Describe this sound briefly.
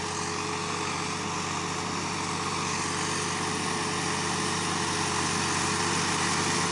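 Ford farm tractor's diesel engine running steadily under load as it pulls a levelling board through wet mud.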